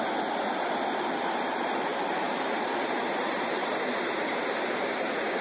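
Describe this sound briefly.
Steady rush of a waterfall's falling water.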